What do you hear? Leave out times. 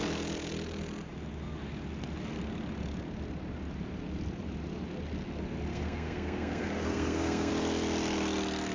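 Several racing kart engines running hard on track, swelling louder and fading as the karts pass near and draw away, their pitch rising and falling as they accelerate and lift off for corners.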